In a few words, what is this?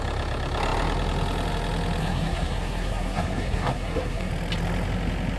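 tractor engine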